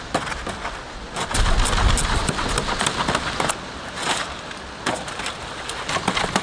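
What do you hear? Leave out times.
Footsteps crunching through dry leaf litter and scrub, with rustling palm fronds and irregular crackles and snaps of dry twigs.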